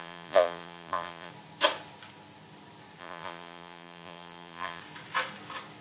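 Light, irregular clicks and taps, about ten in all, from an artist working by hand at a board on the wall.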